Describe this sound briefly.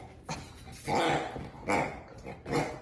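A Great Dane mouthing her pink toy pig.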